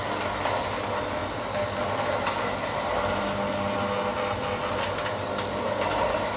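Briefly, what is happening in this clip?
Electric hand mixer running steadily, its beaters whisking in a stainless steel bowl, with a few sharp clicks.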